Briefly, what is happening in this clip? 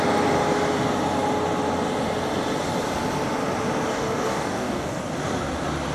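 Heavy truck and car traffic on a wet road: engines running and tyres hissing as the vehicles pull away up the hill.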